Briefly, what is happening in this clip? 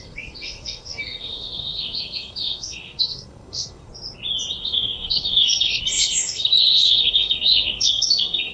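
Several songbirds singing and chirping in overlapping high-pitched phrases, in bouts with short lulls between them.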